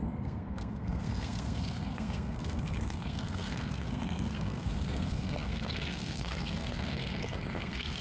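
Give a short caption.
Water running from a garden hose onto loose soil, watering in freshly transplanted seedlings.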